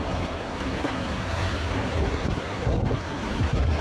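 Ocean surf washing in at the water's edge, a steady hiss of breaking waves, with gusts of wind buffeting the microphone in the second half.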